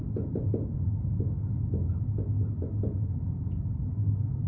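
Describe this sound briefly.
Marker scratching on a whiteboard in short faint strokes while writing a word, over a steady low room hum.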